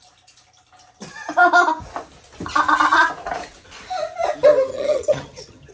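A person gagging loudly in two heaves after tasting a drink, followed by a wavering, drawn-out voice and laughter.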